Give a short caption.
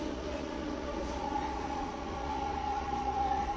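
Electric train running, heard from inside the passenger carriage: the steady whine of the traction equipment over the rumble of the wheels on the track.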